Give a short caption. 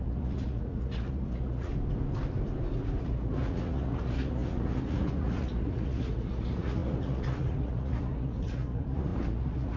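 A car ferry's engines and machinery droning steadily, heard on board: a continuous low hum with steady tones. Many small irregular clicks and rattles run through it.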